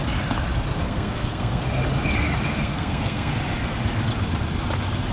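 Steady low rumble of road traffic, with a brief high squeak a little past two seconds in.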